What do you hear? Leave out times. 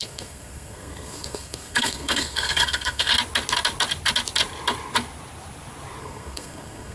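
Hens' beaks pecking at a hanging plastic bucket waterer while drinking, heard as quick sharp taps.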